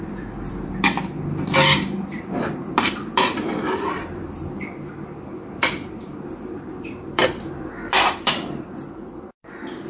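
A spoon clinking and scraping against a bowl as thick gongura chutney is spooned in: scattered sharp knocks about every second, the loudest near the end.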